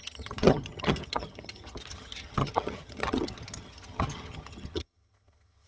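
Handling noises of getting into a Skoda car: the door handle and door clicking and knocking, with keys jangling; the loudest knock comes under a second in. The sound cuts off suddenly about five seconds in, and a hiss rises near the end.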